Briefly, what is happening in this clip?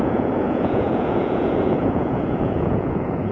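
DB class 294 diesel-hydraulic shunting locomotive passing with a train of flat wagons.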